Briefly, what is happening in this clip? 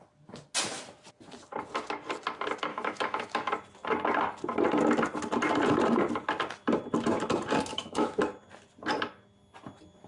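Metal clinking, rattling and clanking as parts and tools are handled while a truck gearbox is stripped down.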